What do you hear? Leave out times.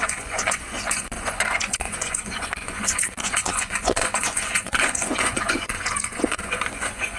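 Close-miked eating sounds: a person chewing and smacking mouthfuls of rice and chicken curry eaten by hand, an irregular stream of small clicks and crackles.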